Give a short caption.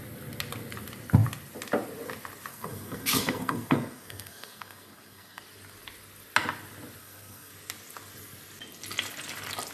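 Almonds frying in hot oil in a small pan, a crackling sizzle, with the knocks and scrapes of a silicone spatula stirring them and scraping them out of the pan.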